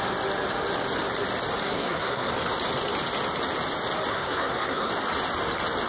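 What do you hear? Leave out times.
Several LGB G-scale model trains running together: a steady whir of small electric motors and gearing, with fine rapid ticking of the wheels over the rails.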